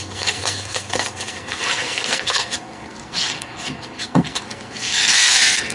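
Coarse salt poured from a bag into a glass bowl, a hissing pour about four and a half seconds in lasting about a second, the loudest sound here. Before it, light handling rustles and clicks, with one sharp tap a little over three and a half seconds in.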